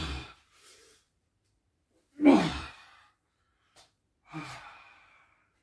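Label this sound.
human breathing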